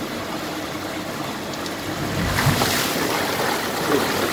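Water rushing inside a rainwater filter, louder and hissier from about two seconds in as its unscrewed bottom housing comes off and water gushes out over the mesh filter screen and splashes down. This is a closed-type filter being opened for manual cleaning.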